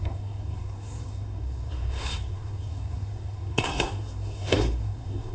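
Glass pot lid with a steel rim clinking against the rim of a nonstick kadai as it is set on and adjusted: a soft scrape a little after two seconds in, then three sharp clinks over the last two seconds or so.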